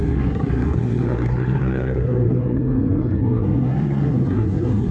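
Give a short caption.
Off-road dirt bike engine running hard, its revs rising and falling continually as the bike is ridden over rough, rutted trail.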